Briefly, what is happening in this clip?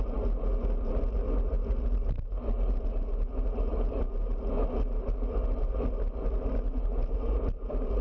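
Steady wind rush on the microphone of a road bike ridden at speed, mixed with the hum of tyres on asphalt; it dips briefly a couple of times.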